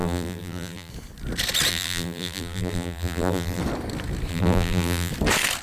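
Gusty wind buffeting a small camera's microphone while it is carried, with clothing and handling rustles. A sharp knock comes near the end, followed by a loud brushing rustle as the camera comes down into long grass.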